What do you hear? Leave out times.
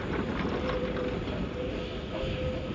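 NZR Ab class steam locomotive hauling its carriages under steam: a steady, loud run of locomotive and wheel-on-rail noise.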